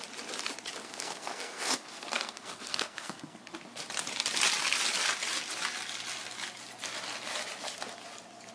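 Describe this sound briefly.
Crumpled newspaper being rustled and pressed in as packing around a container in a styrofoam shipping box, in several bouts with short pauses between.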